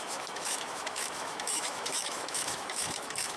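Ratchet spanner working a bolt on the bus's engine mount: quick, uneven rasping strokes, about three a second.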